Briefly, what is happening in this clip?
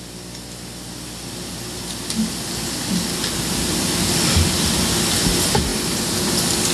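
Steady hiss over a low electrical hum, slowly growing louder, with a few faint ticks.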